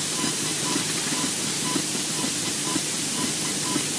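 Steady hiss of electrical interference on a nest camera's microphone, with faint regular pulses in it: a short tone about twice a second and a soft tick about once a second.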